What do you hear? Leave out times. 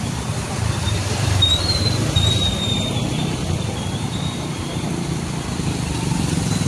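Motorcycle and car engines running as they drive through a flooded street, with the steady hiss of water washing under the tyres.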